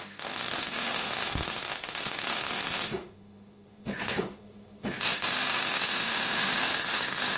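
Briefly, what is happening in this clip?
MIG welder arc burning as a steel bracket is welded onto box-section tube. Two short tack blips come first.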